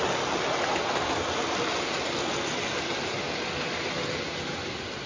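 00 gauge model goods train running on the layout track, a steady rumble of wheels and motor that slowly fades as the wagons move away.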